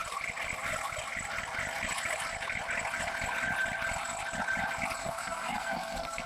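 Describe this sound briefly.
Milling cutter on a metal planer mill making a long continuous cut along a steel wear rail: a steady cutting noise with a hiss of coolant mist and a steady high whine.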